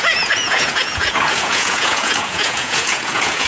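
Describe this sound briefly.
Birds chirping in short, repeated calls over crackling and rustling of branches and dry leaves as someone climbs down through a tree and steps onto leaf litter.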